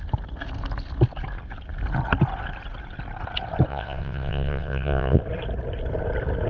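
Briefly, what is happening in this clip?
Underwater water noise heard through a diving camera's housing.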